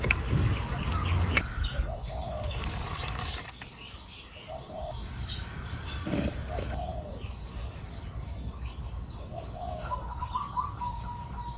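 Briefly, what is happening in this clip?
Birds chirping faintly over a low background rumble.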